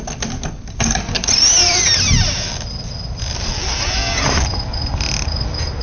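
Clicks and handling knocks from a hand-held camcorder being carried, then a squeak gliding down in pitch about one and a half seconds in as a door is opened. After that a steady, high chirring of crickets carries on.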